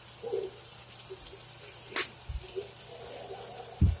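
Kitchen handling sounds at the stove: one sharp click about two seconds in, followed by a soft low thud, then a dull thump near the end, as a container and utensils are moved about.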